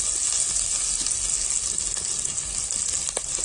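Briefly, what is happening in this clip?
Chopped onion, chillies and ginger-garlic paste sizzling in hot oil in a clay pot, stirred with a wooden spatula that scrapes and knocks against the pot.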